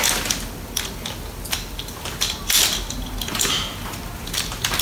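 Light, irregular plastic clicks, about one a second, from a small plastic Trolls Happy Meal toy being handled and its moving arm worked.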